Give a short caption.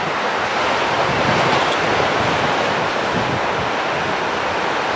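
Ocean surf breaking and washing steadily, with wind blowing on the microphone.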